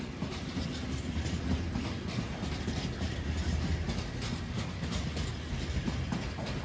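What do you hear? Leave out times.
Rake of rail tank wagons rolling past, wheels clacking over rail joints in a steady rumble.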